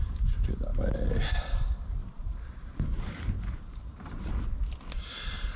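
Wind buffeting the microphone as a low, uneven rumble, with faint rustling and a single sharp click about half a second in.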